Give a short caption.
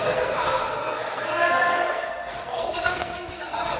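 Several voices shouting encouragement, echoing in a large hall.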